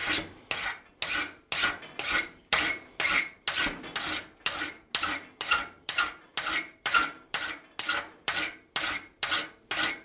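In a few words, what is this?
file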